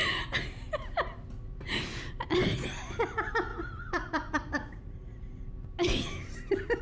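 A person laughing and giggling: breathy bursts of laughter, each followed by a quick run of short giggles, about five a second.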